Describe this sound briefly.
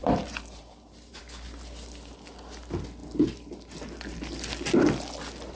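A spatula stirring and folding thick egg salad in a mixing bowl: wet squelching and scraping, with a few sharper clicks along the way.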